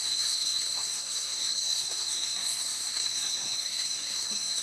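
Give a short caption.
Steady chorus of night insects, a continuous high shrill in several pitch bands, with a few faint clicks.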